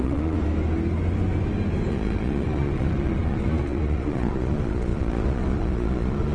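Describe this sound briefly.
Cummins ISL diesel engine of a 2004 Gillig Phantom transit bus running with a steady low drone.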